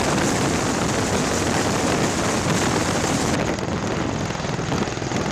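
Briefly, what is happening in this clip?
Bell Boeing V-22 Osprey tiltrotor in helicopter mode, its two Rolls-Royce AE 1107C turboshafts and proprotors running loudly during hover, landing and takeoff. The sound changes abruptly at several cuts.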